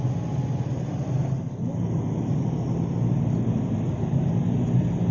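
Steady road traffic rumble from passing cars and motorbikes.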